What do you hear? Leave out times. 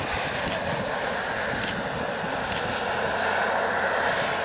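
ADtranz DE2000 diesel-electric locomotive passing with an InterCity train.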